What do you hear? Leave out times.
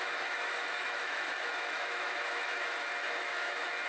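Stand mixer's motor running steadily, its balloon whisk beating Swiss meringue egg whites in a metal bowl, with a constant whine of several steady tones over the motor's hum.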